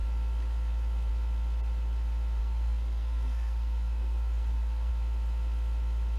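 Loud, steady, low electrical hum with a few faint steady higher tones above it, and no other sound.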